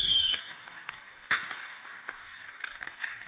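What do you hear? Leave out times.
Fireworks: scattered sharp bangs and cracks over a steady hiss.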